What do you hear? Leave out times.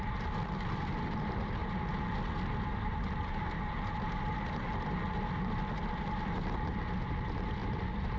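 Steady vehicle running noise: a low rumble with a constant mid-pitched whine, unchanging throughout.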